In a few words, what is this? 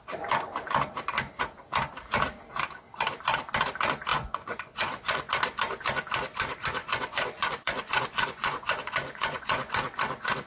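fuel pump primer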